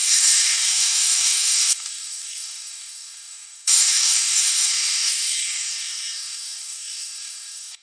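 Table saw running and its blade cutting through wood, a loud hissing whine. It drops and comes back suddenly once, and each time it fades with a whine falling in pitch as the blade slows, before cutting off near the end.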